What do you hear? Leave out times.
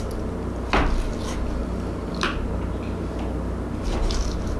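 Wooden knife and fork cutting through barbecue-sauced boneless ribs on a wooden board, with wet squishing sounds.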